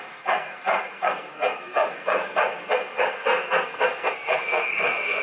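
Model steam locomotive's sound decoder chuffing as it pulls away, the puffs quickening from about two to about four a second. Near the end they merge into a steady steam hiss with a faint high tone.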